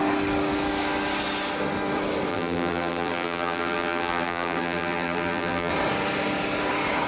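Pressure washer running steadily, a constant motor hum under the hiss of its water jet spraying onto a motorcycle's wheel and swingarm.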